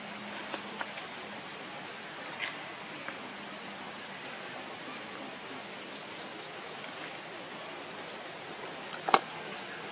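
Steady high-pitched drone of insects in forest, over a faint hiss, with a few faint ticks and one sharp click about eight and a half seconds in.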